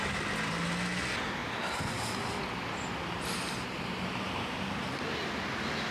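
Steady urban road traffic noise, with a brief louder noise about one and a half seconds in.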